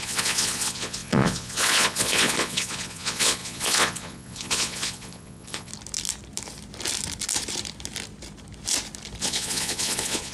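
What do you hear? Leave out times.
Crinkling and rustling of clear plastic gloves and a packing bag being handled, with a couple of low knocks as slime tubs are picked up and set down.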